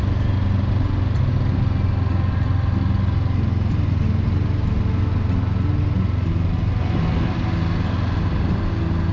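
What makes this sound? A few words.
motorcycle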